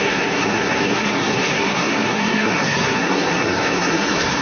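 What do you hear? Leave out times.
Cold-rolling ribbed wire drawing and straightening-cutting line running: steel wire being rolled into 4.8 mm ribbed wire and fed through the straightener, a steady, loud mechanical clatter and hum.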